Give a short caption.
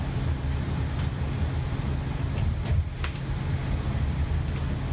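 Steady low drone of a bus's engine and road noise, heard from inside the passenger cabin.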